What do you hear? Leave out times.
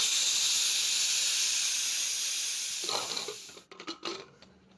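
Pressure cooker whistle blowing.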